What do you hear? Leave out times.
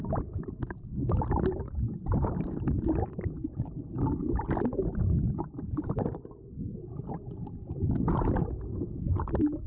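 Muffled underwater sound from a camera held below the surface: irregular low rumbling and gurgling of moving water.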